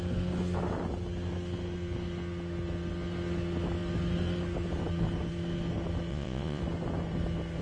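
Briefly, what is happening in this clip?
Speedboat engine running steadily at speed, heard from aboard, with rushing water and wind on the microphone.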